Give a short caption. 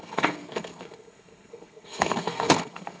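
Handling noise of a camera being moved and repositioned by hand: a few knocks and clatters with rustling.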